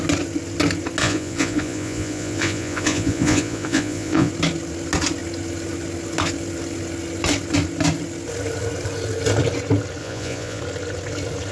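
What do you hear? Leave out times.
Knife cutting boiled potatoes on a stainless steel plate.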